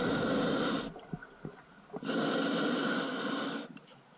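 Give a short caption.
Underwater.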